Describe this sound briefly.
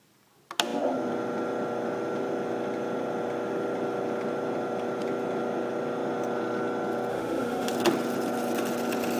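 Drill press motor starting and running with a steady hum while its bit bores down through the lens housing of a Nikon CoolPix compact camera.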